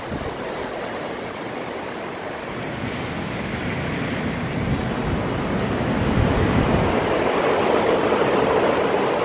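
Gusty wind rushing through trees with steady rain, swelling in strength about halfway through and staying strong.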